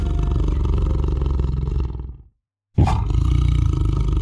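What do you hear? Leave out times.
A large wild animal roaring: two long roars, each starting abruptly.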